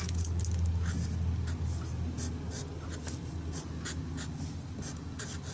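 A black marker scratching out short, irregular strokes as letters are written on gesso-coated paper, over a steady low hum.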